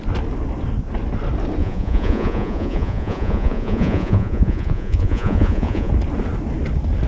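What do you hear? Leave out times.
Mountain bike descending a dirt trail at speed: wind rushing over the action camera's microphone and tyres rolling on packed dirt, with frequent knocks and rattles from the bike over bumps.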